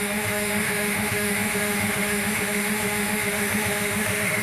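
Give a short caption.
Air drill running steadily, turning a Kwikway line boring bar as it bores out the bearing line of a Fairbanks Morse ZC-118 engine: an even mechanical hum with a hiss.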